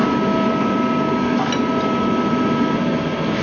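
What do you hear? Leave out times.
Hand hammer striking red-hot steel on an anvil, scattered blows, over a continuous steady rushing noise with a faint hum.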